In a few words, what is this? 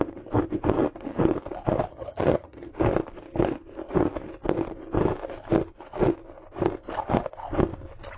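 chewing ice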